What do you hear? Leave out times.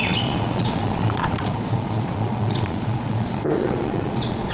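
Woodland ambience with birds calling.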